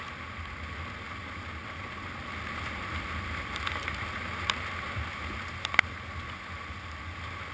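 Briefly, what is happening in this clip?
Steady rush of strong wind and sea around a sailing yacht in heavy weather, with scattered sharp ticks of spray striking the camera.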